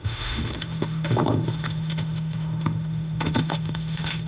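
Pokémon trading cards being handled and laid down on a playmat: scattered light clicks and taps, coming thicker near the end, over a faint steady hum.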